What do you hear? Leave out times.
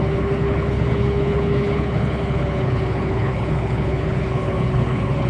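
Volvo L60F wheel loader's diesel engine running steadily under load, heard from the cab.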